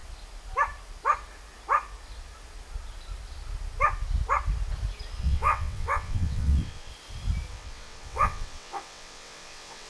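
Nine short, sharp animal calls, most of them in pairs. They sound over a low rumble that swells in the middle and cuts off shortly before the end.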